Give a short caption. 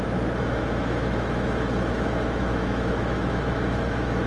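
Tractor engine idling.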